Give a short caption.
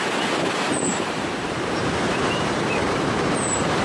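Waterfall: a steady rush of water falling onto rocks.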